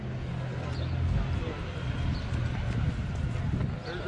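Outdoor crowd ambience between announcements, with faint voices, a low steady hum for the first second and a half, then a low uneven rumble.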